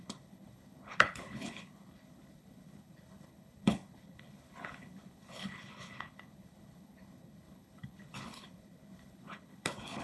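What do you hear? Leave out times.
A metal utensil stirring a thick cottage-cheese, onion and dill filling in a plastic bowl: irregular clicks and taps against the bowl, with a few longer scraping swishes.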